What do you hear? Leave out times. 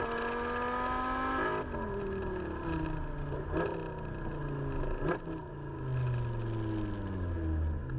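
Audi R8 engine and exhaust heard from a camera mounted on the car. It accelerates hard with its pitch rising.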